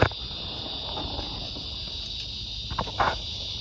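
Steady, high-pitched chorus of insects such as crickets or cicadas in the surrounding grass, with two thumps about three seconds apart.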